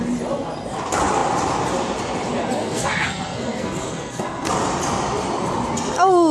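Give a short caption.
Racquetball rally in an enclosed court: sharp hits of the ball off racquets and walls, ringing in the hall.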